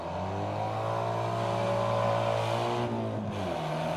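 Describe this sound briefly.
Banger racing cars' engines revving hard as they race past.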